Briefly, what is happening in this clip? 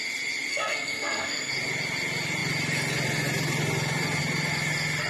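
Eighteen-day-old puppies nursing from their mother: many short, soft grunts and suckling noises.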